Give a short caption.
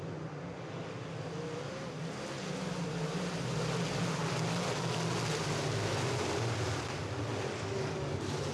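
A field of dirt late model racecars with V8 engines running together around a dirt oval. The engine noise swells and fades as the pack comes around.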